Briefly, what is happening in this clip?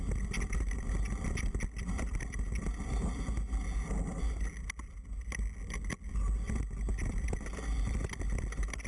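Wind buffeting a mountain-bike action camera's microphone on a fast downhill run: a loud, steady low rumble, with frequent knocks and rattles from the bike over the rough dirt trail.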